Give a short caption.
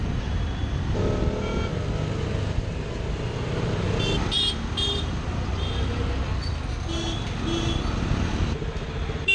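KTM Duke 200's single-cylinder engine running through city traffic.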